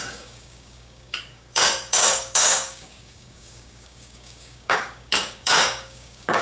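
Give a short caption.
Brass-headed hammer striking a steel punch set against the bearing on a motorcycle steering stem, driving the bearing off: sharp metallic clinks at uneven intervals.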